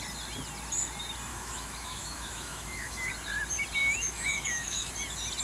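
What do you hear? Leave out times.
Several small songbirds chirping and singing, with short quick trills now and then, over a steady low background rumble.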